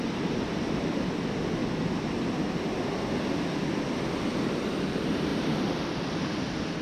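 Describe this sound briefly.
Ocean surf breaking and washing onto a beach: a steady rush of waves that swells and eases slightly.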